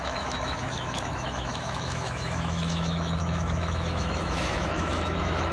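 A low, steady engine hum over a constant hiss, growing louder from about two and a half seconds in.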